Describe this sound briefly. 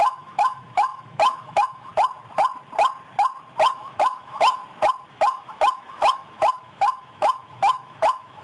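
White-breasted waterhen giving its 'ruak-ruak' call, played as a bird-trapping lure.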